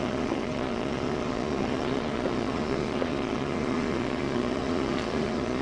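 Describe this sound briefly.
TYM T264 compact tractor's diesel engine running steadily under load while driving a 5-foot PTO rotary tiller through the soil.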